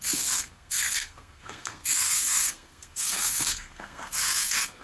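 Aerosol spray-paint can being sprayed in five short bursts of hiss, each about half a second long, with brief pauses between them.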